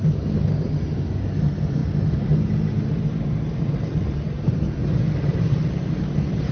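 Steady low rumble of a car driving, heard inside its cabin: road and engine noise with no distinct events.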